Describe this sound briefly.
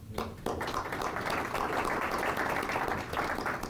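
A small audience applauding.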